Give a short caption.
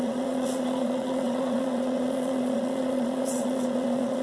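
A steady mechanical hum at one constant pitch, with a few faint clicks and knocks scattered through it.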